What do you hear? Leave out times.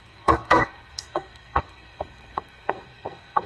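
A faint steady hiss.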